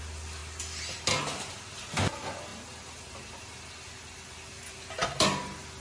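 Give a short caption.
Cook's paddle stirring and scooping cooked multigrain rice in a metal rice-cooker pot, with scattered knocks and clanks of paddle and lid against the pot. A steady low hum runs underneath.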